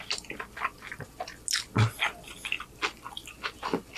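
Close-miked chewing of a chicken street taco on a corn tortilla: a run of short, irregular mouth clicks and smacks, with one louder about two seconds in.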